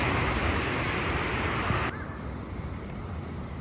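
Steady outdoor rushing noise, like wind on the microphone, that cuts off abruptly about two seconds in. It leaves a quieter outdoor background with a faint high chirp.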